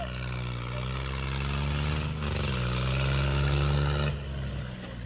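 John Deere tractor's diesel engine running hard under load while pulling a harrow through ploughed soil. Its pitch sags briefly about halfway through and then picks back up. The sound changes abruptly near the end.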